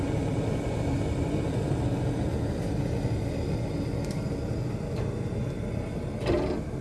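Hotpoint gas oven running with its door open: a steady rushing hum, with a brief louder knock about six and a half seconds in.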